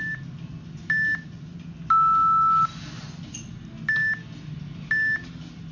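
Interval timer beeping. Three short high beeps come a second apart, then a longer, lower beep marks the end of the squat hold. About two seconds later three more short high beeps start counting down the end of the rest period.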